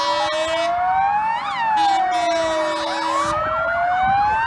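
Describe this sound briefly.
Sirens of several fire engines in a convoy sounding together.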